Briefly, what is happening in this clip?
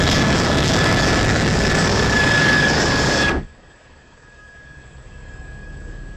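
A running helicopter.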